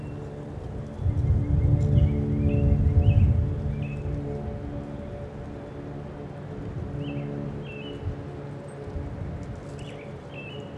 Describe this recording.
Bullfrogs along the Clear Creek Trail in Coralville, Iowa recorded with Rode NT5 microphones in an A-B configuration into a Sound Devices Mixpre-6.